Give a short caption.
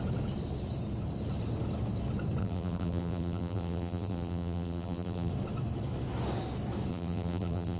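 Truck engine and road noise heard from inside the cab while cruising on the highway, a steady low rumble. A thin high whine comes and goes over it.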